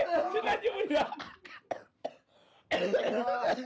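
A man laughing hard in loud, coughing bouts: one long burst at the start, a lull with short gasps, and another loud burst about three seconds in.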